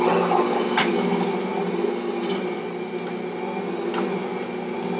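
Electric stand mixer running steadily with a motor hum as it mixes thick cookie dough with chopped macadamia nuts and white chocolate chips. A few light clicks sound over it, about a second in and again later.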